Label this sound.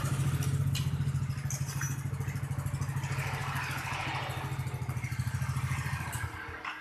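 motorcycle engine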